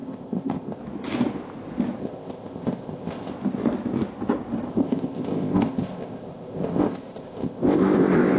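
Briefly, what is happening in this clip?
Handbag being handled: scattered light clicks, taps and rustles of its handles and hardware.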